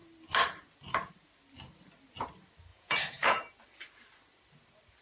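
A kitchen knife stabbing slits into a raw lamb shoulder on a ceramic plate, about five knocks of the blade roughly half a second apart. A little past two and a half seconds in comes a louder, longer scraping clatter as the knife is laid down on the counter.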